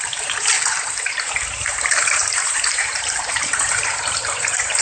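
A densely stocked pond of catfish churning and splashing at the surface as pellet feed is scattered over them: a steady wet splashing made of many small splashes and pops.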